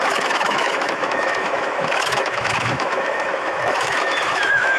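Golf cart rolling along a gravelly cart path: a crackling crunch of the tyres over grit together with the cart's rattling, swelling and easing off several times.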